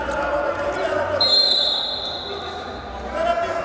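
Men's voices shouting across a large, echoing wrestling hall during a bout, with the wrestlers' shoes thudding on the mat. A single high, steady tone sounds for about a second and a half in the middle.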